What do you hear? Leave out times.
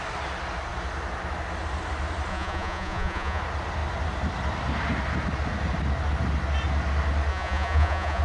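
Diesel locomotives of an approaching freight train.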